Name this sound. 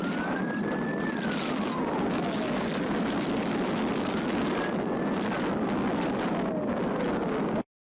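siren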